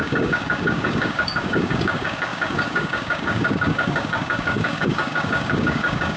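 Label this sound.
tractor engine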